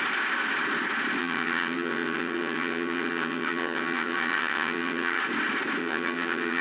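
Storm wind and heavy rain: a steady rushing noise that swells slightly in the middle.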